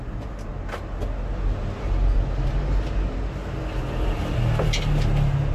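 Low steady rumble of a motor vehicle, growing louder about one and a half seconds in, with a few faint light clicks.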